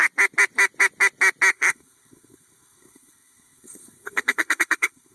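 Mallard duck call blown as a run of nine evenly spaced, loud quacks at about five a second. Near the end comes a quicker, softer run of quacks. These are a hunter's calls to ducks flying overhead.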